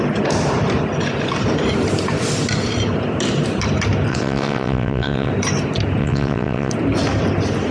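Metal fork and spoon scraping and clinking on a ceramic plate while cutting duck and scooping rice, in scattered light clicks with one sharper clink about seven and a half seconds in.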